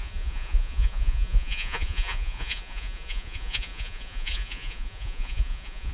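A scatter of small sharp clicks and light clinks of equipment being handled, most of them in the middle few seconds, over a low rumble.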